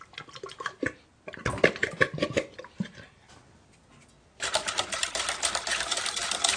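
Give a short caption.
A wire whisk rattling quickly against an enamel pot as water is poured in and beaten into a white liquid, with splashing.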